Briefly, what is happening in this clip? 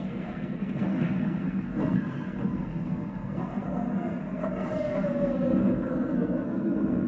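A steady low rumble.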